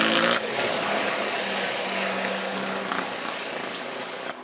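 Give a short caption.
Car engines revving up and down as cars slide sideways through corners on a snowy ice track, with a hiss of tyres and snow beneath.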